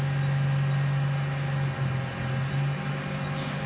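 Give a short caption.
Okuma 762S Big Bore CNC lathe running, a steady machine hum whose low tone shifts in pitch in steps.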